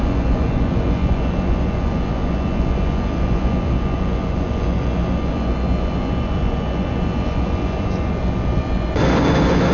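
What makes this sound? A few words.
crane engine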